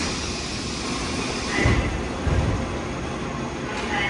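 Seoul Subway Line 5 electric train running through a tunnel, heard from inside the passenger car: a steady low rumble with hiss. About two seconds in come two louder low thuds less than a second apart.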